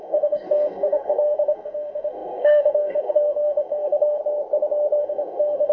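Morse code (CW) received on a Tecsun PL-330 shortwave receiver: a single steady tone keyed on and off in dots and dashes, over a band of hiss heard through the radio's narrowed filter.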